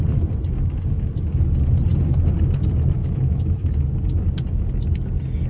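Steady low rumble of a car's engine and road noise heard inside the cabin while driving, with a few faint clicks.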